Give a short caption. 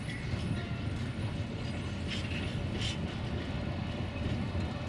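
Freight wagons rolling slowly with clickety-clack over the rail joints as a shunting consist passes.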